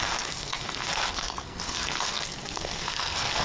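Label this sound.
rooster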